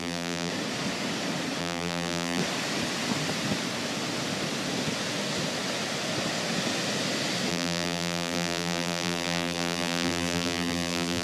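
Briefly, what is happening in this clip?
Storm-surge surf: rough waves breaking and foaming water washing up over a sandy beach in a continuous rushing noise that swells and eases.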